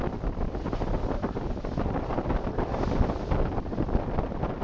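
Wind buffeting the microphone aboard a moving boat: a loud, rough, fluttering rumble.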